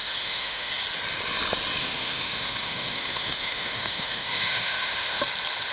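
Chunks of venison sizzling steadily as they sear in hot oil in a cast-iron Dutch oven, stirred with a wooden spoon, with a couple of light ticks.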